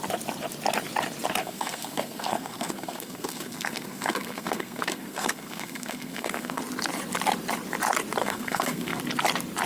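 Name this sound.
dog chewing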